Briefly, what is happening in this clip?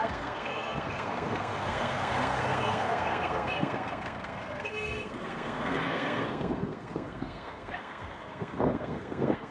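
Road traffic passing close by.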